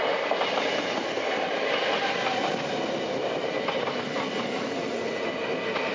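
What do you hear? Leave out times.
NS VIRM double-deck electric train approaching and passing close by over a level crossing, its wheels clattering on the rails.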